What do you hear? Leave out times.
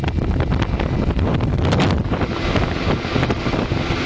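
Heavy wind buffeting on the microphone over the run of an outboard-powered speedboat at high speed, about 55 mph. Many short knocks come through the noise.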